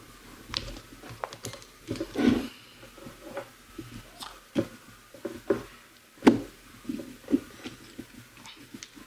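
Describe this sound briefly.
Irregular clicks, knocks and rubbing as a drill's DC motor is worked loose and pulled out of its plastic housing by hand.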